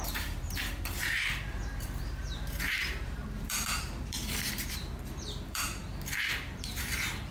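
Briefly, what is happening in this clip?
Stone pestle knocking and grinding in a stone mortar, pounding chili for a salt dipping sauce.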